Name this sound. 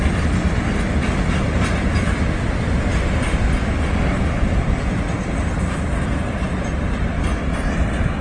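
freight train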